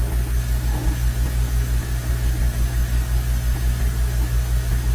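A steady low rumble that pulses a few times a second, with nothing higher in pitch over it.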